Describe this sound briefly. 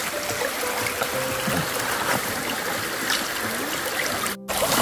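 Shallow mountain stream running over stones, a steady rushing.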